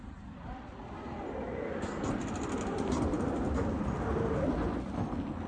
Sound effects > Vehicles
final bus 33
Bus Sound captured on iphone 15 Pro.
finland, bus, hervanta